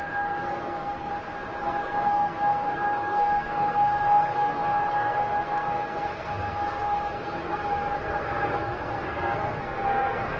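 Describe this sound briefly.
Boeing 777-200ER's twin jet engines at takeoff power on the takeoff roll.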